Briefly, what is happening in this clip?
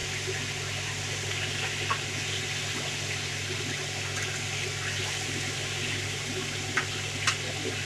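Diced pumpkin sizzling in hot mustard oil in a metal kadai, a steady frying hiss. A metal spatula knocks and scrapes against the pan now and then while stirring.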